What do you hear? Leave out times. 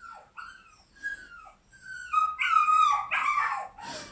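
Dog whimpering: short high rising squeaks in three groups of three.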